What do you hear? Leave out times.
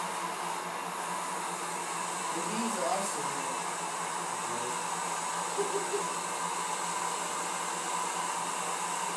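Electric honey extraction machinery, most likely the extractor's motor, running with a steady whir and hum while honey is being extracted.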